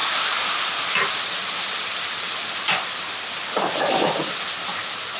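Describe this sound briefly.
White wine sizzling in a hot frying pan with seared pork medallions and prunes. A loud hiss as the wine hits the pan dies down into steady bubbling as it reduces, with a few light clicks along the way.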